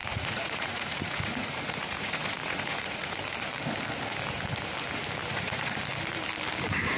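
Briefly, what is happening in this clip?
Light rain falling: a steady hiss dotted with many fine drop ticks.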